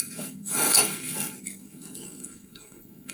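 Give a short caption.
Steel hand tools clinking and scraping against a metal lathe chuck as it is locked against turning.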